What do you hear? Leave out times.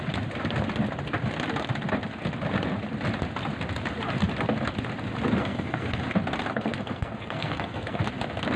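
Dense, steady patter of slaps and taps from freshly caught fish landing and flapping on a wooden boat deck during pole-and-line fishing, with splashing water.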